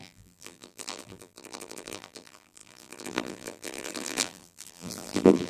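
Rapid, irregular clicking of a Dell Optiplex GX270's power button being pressed again and again, with no fan or drive starting: the PC does not respond to the button. A louder knock comes about five seconds in.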